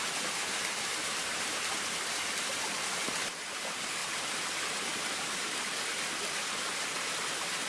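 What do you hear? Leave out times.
Small waterfall spilling down a rock face.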